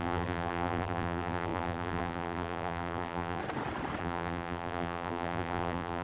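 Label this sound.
train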